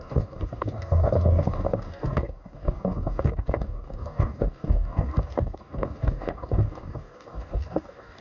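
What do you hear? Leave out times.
Water sloshing and gurgling around an underwater camera fixed to a speargun, with many irregular knocks and clicks as the gun and its shooting line are handled.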